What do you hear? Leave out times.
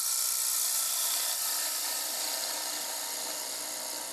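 Bowl gouge cutting the inside base of a wooden bowl spinning on a wood lathe.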